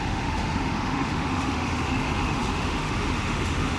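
Steady low rumble of a motor vehicle engine running, under outdoor background noise.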